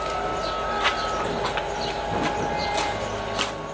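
Steady outdoor background noise with a few sharp steps on gravel, some of them about half a second apart.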